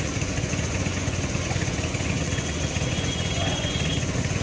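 A motor runs with a steady, fast low chugging, and a paint spray gun hisses faintly over it while it sprays a car fender.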